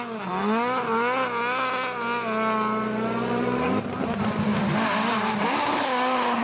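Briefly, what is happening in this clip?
Rally car engines revving hard at racing speed, pitch climbing and falling again and again through gear changes and lifts, with some tyre squeal.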